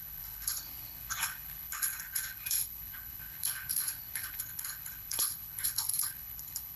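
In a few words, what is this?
tap wrench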